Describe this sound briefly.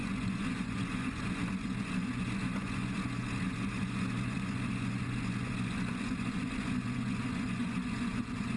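Supercharged V8 engine of a drag-racing altered idling steadily, heard up close from a camera mounted on the car.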